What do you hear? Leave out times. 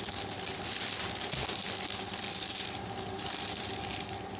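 Plastic courier mailer crinkling and rustling as it is handled, cut with scissors and torn open.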